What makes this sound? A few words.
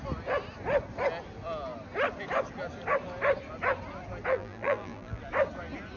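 dog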